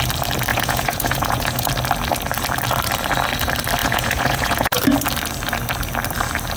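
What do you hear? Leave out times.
A pot of sweet corn dessert boiling.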